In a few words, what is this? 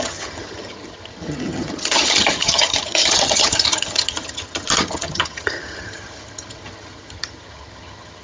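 plastic film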